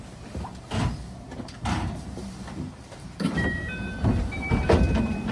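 Electric commuter train standing at a station platform: a few sudden thumps, the loudest near the end, with short high chime-like tones in the middle.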